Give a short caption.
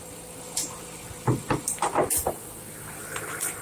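The 1994 Nissan Skyline R33 GTS4's 2.5-litre RB25DE straight-six idling steadily.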